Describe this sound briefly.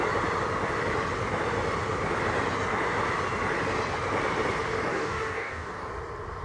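A WAP4 electric locomotive and its superfast express coaches passing at speed.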